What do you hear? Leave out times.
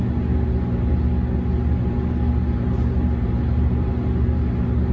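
A steady, low mechanical hum.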